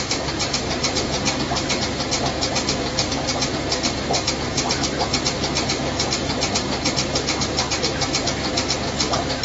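Steady hum of a small motor with a fast, even ticking, about five ticks a second.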